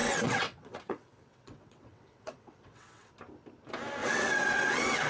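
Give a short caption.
Cordless drill/driver driving screws through an aluminum bar bracket into the RV's wall cabinets.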